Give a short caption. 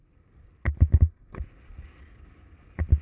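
Longboard wheels rolling on asphalt, mixed with head-wind noise on the microphone: a steady rushing that grows louder through the run.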